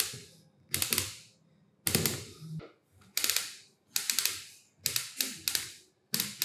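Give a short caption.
National EZ6505 cordless impact driver running.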